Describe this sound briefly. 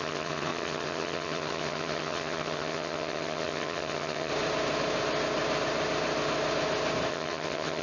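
Škoda TDI turbodiesel engine idling steadily.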